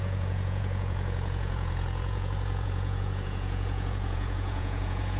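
Tractor diesel engine running steadily under load while pulling a rotavator through wet paddy-field mud.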